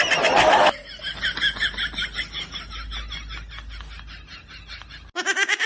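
A man yells loudly for about a second and a half. Then rapid, high-pitched snickering laughter runs on, with a second short burst of laughter near the end.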